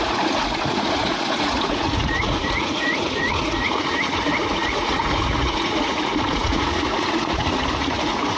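Water running steadily into a concrete drinking trough. In the middle comes a quick run of about eight short rising chirps.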